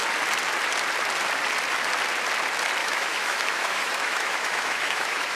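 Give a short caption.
Large studio audience applauding steadily after a dance performance.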